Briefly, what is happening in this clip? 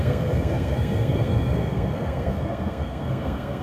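Articulated street tram passing close by on street track.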